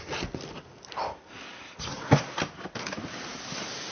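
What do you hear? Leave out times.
Scissors cutting packing tape on a large cardboard box, with irregular sharp rips and snaps of tape and cardboard flaps as the box is opened.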